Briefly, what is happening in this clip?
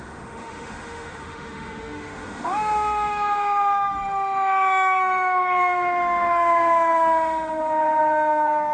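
Emergency sirens of a Los Angeles County Fire Department squad truck and a McCormick ambulance running together, growing louder as they approach and pass.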